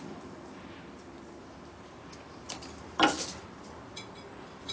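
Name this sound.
tool handling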